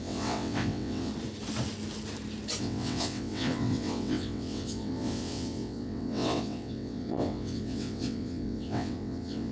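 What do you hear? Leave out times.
Chopsticks clicking and tapping against bowls during a meal: scattered clinks and knocks at irregular moments.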